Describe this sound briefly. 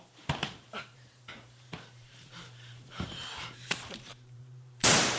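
A scuffle on a sofa.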